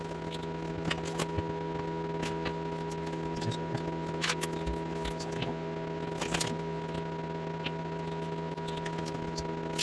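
Occasional light clicks and taps of small hard objects being handled, the loudest about four seconds in and a few close together near the end, over a steady low hum.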